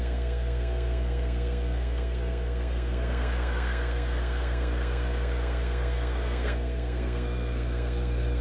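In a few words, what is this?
hot air station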